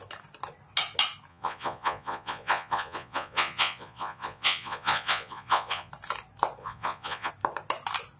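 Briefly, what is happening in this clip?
Metal spoon clinking rapidly against a small glass bowl as an egg and crispy-fry flour are beaten into a batter.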